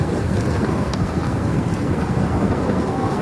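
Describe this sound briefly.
Strong wind buffeting the microphone outdoors: a steady low rumble of noise with a few faint ticks.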